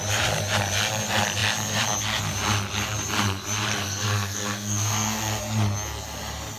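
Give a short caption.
Align T-Rex 470LT electric RC helicopter in flight. The main rotor, at a headspeed of about 3200 rpm, makes a steady low buzz under a thin high motor whine that wavers in pitch. The sound swells and eases as it is manoeuvred.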